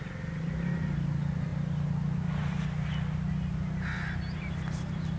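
Outdoor field ambience: a steady low rumble, with a few brief bird calls and faint clicks over it.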